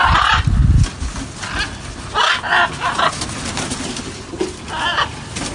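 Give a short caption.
Blue-and-gold macaws giving short, harsh squawks and croaks at irregular intervals, sometimes several in quick succession, with quiet gaps between.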